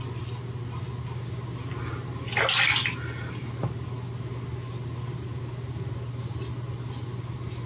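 Merkur 37 slant-bar safety razor scraping through stubble in short, faint, scratchy strokes, several in quick succession near the end, over a steady low hum. A brief louder rush of noise about two and a half seconds in.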